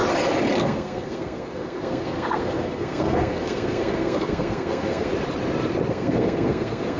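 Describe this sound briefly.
Road and wind noise of a car driving at speed on a dual carriageway.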